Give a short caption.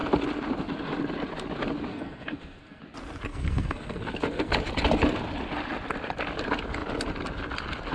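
Mountain bike riding over rough, rocky dirt trail: tyres crunching and the bike rattling, with many small knocks and clicks over bumps.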